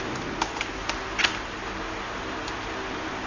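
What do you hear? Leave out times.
Laptop keyboard being handled.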